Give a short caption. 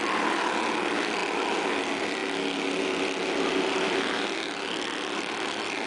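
Small race cars running laps on a paved short-track oval, their small engines giving a steady high buzz that rises and falls in pitch as the cars pass and go round the turns.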